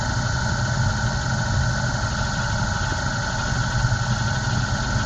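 Metal lathe running at high spindle speed with a GoPro spinning in its chuck: a steady motor whine over a low hum.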